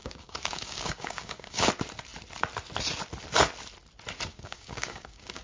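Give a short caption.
A paper padded mailer being handled and torn open: irregular crinkling and tearing of paper and tape, with a few sharper, louder rips.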